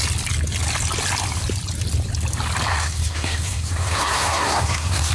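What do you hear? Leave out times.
Water trickling and pouring from a collapsible ring net trap as it is lifted and shaken out, emptying its catch of small fish and snails.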